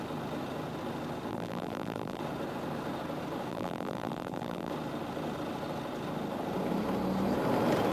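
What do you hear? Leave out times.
Scania CN94UA OmniCity articulated city bus heard from inside: the engine idles steadily while stopped.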